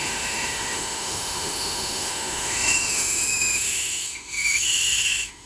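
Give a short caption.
Handheld rotary tool spinning a small burr against a piece of walrus ivory.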